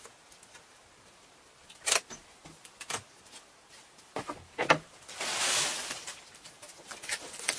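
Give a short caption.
Woven bamboo lattice panels rustling and clattering as they are handled and fitted against the rock wall, in two long stretches with sharp knocks among them.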